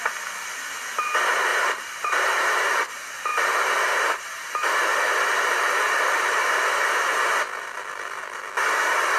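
Hiss from a 2-metre-band FM receiver with no station on frequency, as it is tuned across the band. The hiss breaks into short quieter gaps several times, with a longer gap of about a second near the end.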